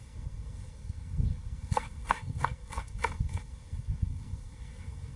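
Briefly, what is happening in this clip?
Kitchen knife chopping fresh herbs against the bottom of a large bowl.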